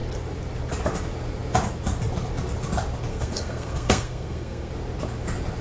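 Computer keyboard typed on in a few irregular, separate clicks, over a low steady hum.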